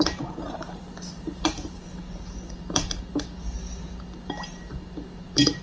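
A black plastic spoon knocking against a ceramic bowl as food is stirred and scooped: about six faint, irregular clicks, the loudest near the end.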